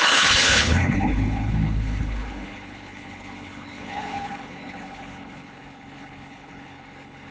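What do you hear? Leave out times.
1996 Geo Tracker's four-cylinder engine started on fresh spark plugs, wires, cap and rotor: it fires with a loud burst.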